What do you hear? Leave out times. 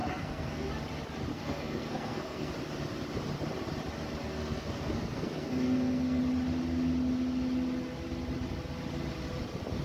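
Diesel engine of an amphibious mini excavator running while it digs.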